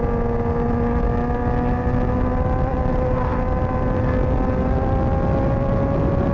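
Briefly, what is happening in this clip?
Yamaha R1's crossplane inline-four, fitted with a Competition Werkes exhaust, running at freeway speed.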